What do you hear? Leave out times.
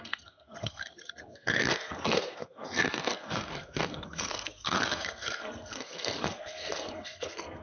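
Banslochan (tabasheer, the hard chalky bamboo silica) being bitten and chewed close to a headset microphone, in short crisp crunches.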